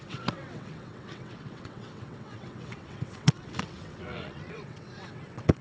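Sharp thuds of a soccer ball being struck during a goalkeeper drill: two strikes close together at the start, one about midway and the loudest near the end. Faint voices sound in the background.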